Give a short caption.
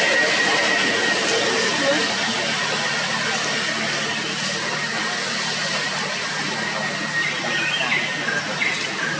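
Outdoor ambience: a steady wash of noise with indistinct distant voices.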